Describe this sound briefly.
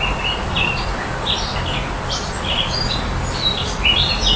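Songbird singing in three bouts of rapid, high twittering phrases, with pauses between them, over a steady low background rumble.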